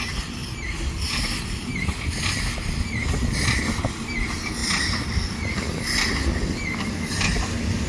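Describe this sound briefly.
A Sentinel 0-6-0 diesel shunter running slowly while hauling a brake van and a saddle-tank steam locomotive.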